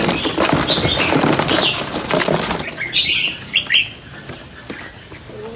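Birds' wings flapping in a rapid, dense flurry for about three seconds, then a few short high chirps.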